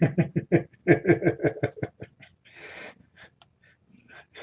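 A man laughing: a quick run of short, falling "ha" pulses for about two seconds, a breath in, then a few more near the end.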